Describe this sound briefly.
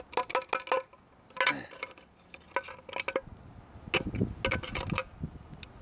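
Metal clinks and knocks as a steel food can is gripped with metal tongs and tipped and tapped to empty the chicken out.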